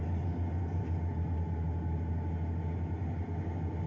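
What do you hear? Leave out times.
Crawler bulldozer's diesel engine running at a steady, unchanging pitch, a loud low drone.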